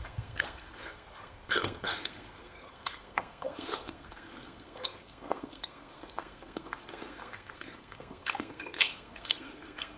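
Close-miked chewing and wet mouth smacks of a person eating white rice and chicken stew, heard as irregular short clicks and smacks.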